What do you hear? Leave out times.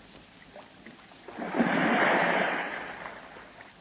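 Sea waves breaking and washing in: two swells of surf.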